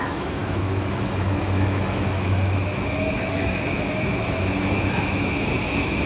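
JR East E235 series Yamanote Line electric train pulling away and accelerating past the platform: a steady rumble of wheels and running gear with a low hum, a steady high whine, and a fainter motor tone that rises in pitch about three seconds in as the train gathers speed.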